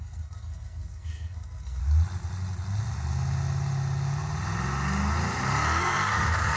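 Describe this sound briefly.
Supercharged Ford 5.0 Mustang V8 engine.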